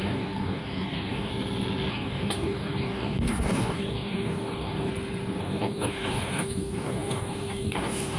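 Treadmill motor and belt running with a steady hum and a constant whine. A single sharp knock comes about three and a half seconds in.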